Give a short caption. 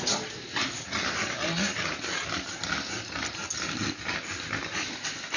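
Hands scrubbing a wet, heavily lathered dog's coat: a dense run of rapid wet rubbing. A dog gives a few short low vocal sounds along the way.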